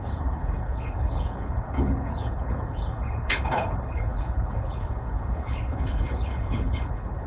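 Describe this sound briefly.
Wood lathe running with a steady low hum while a hand-held turning tool cuts a spinning 2x4 offcut down into a dowel, giving short chirpy squeaks from the cut and two sharp clicks.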